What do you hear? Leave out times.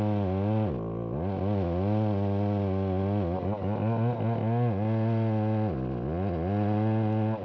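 Stihl 070 chainsaw ripping an ironwood log lengthwise, its big two-stroke engine running at full throttle under load.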